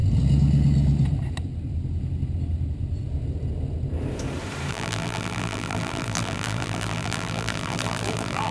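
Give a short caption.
A vehicle engine running under load, its rumble swelling and easing.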